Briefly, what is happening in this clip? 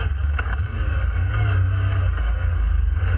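Yamaha YXZ1000R side-by-side's three-cylinder engine running under way, heard from inside the cab: a steady deep rumble whose pitch rises and falls as the throttle is worked, over a constant hiss of wind and trail noise.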